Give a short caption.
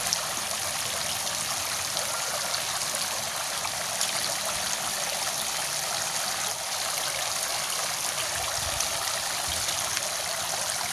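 Steady rush of flowing water.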